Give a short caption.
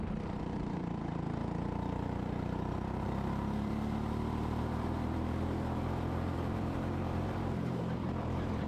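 Go-kart engine running hard from the driver's seat, its pitch rising and falling over and over as the throttle is opened on the straights and eased into the corners.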